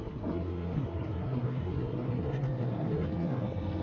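BMW M3 engine running at low revs while the car is driven slowly, heard from inside the cabin; a steady low drone, a little louder from about half a second in.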